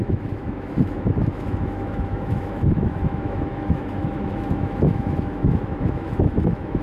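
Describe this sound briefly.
Train approaching on the line: a low rumble with a faint steady whine, and wind buffeting the microphone.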